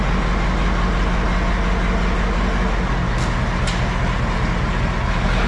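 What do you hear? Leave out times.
MAN KAT1 army truck's air-cooled diesel engine running under load as the truck climbs a steep ramp.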